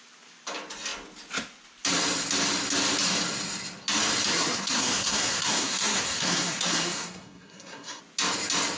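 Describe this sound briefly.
A hammer striking steel.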